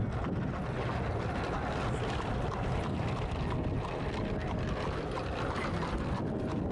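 Steady wind and road noise from a moving vehicle, with wind buffeting the microphone and scattered light clicks throughout.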